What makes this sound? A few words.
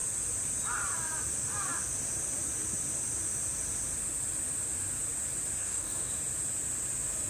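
crow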